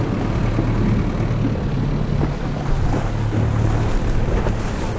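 Thai longtail boat's engine running steadily under way, a constant low drone, with wind and water rushing over it that grows louder about three seconds in.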